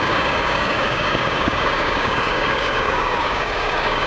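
Volvo 240 heard from inside the cabin while driving off: steady engine and road noise, with a light click near the end.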